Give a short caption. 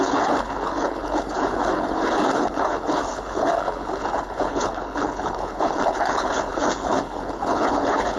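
Cabin sound of a Subaru Impreza driven hard on a loose dirt course: the flat-four engine running under load, mixed with a dense, steady crackle of grit and stones striking the car's underside. It comes through thin and harsh, with little bass.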